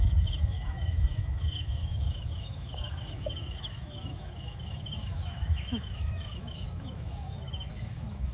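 Insects chirping in a quick, even rhythm of several short chirps a second, thinning out about halfway through, with a thin high steady buzz above. Beneath them runs a low, uneven rumble.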